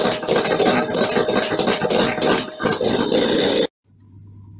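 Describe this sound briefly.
Electric hand mixer running, its beaters whisking eggs and caster sugar in a plastic bowl.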